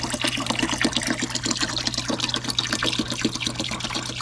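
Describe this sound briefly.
Water pouring from a plastic bottle into the empty plastic reservoir of a countertop ice maker.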